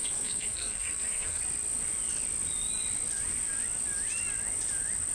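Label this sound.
insects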